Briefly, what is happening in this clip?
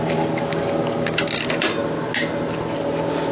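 Hand wrench working the oil pan bolts on a Honda R18 engine's aluminium block: scattered metal clicks and clinks of the tool on the bolts.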